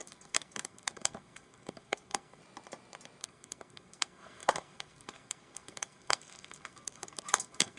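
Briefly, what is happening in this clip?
Wood fire in small camp stoves crackling.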